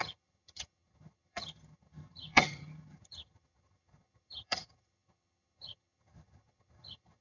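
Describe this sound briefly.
Machete blade chopping into a standing wooden pole: five sharp chops.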